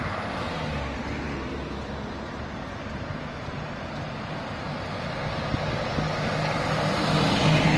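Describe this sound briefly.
Road traffic passing along a main road: vehicles drive by one after another, each one swelling and fading with engine and tyre noise.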